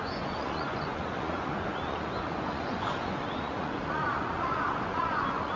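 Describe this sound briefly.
Steady rush of flowing water with wild birds calling over it.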